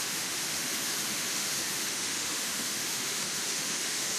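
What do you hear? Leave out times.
Fast, muddy floodwater rushing down a wadi in spate: a steady, loud rushing noise.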